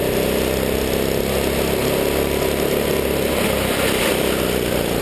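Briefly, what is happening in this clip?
Go-kart engine running at speed, heard from a helmet-mounted camera, its revs rising and falling through the corners.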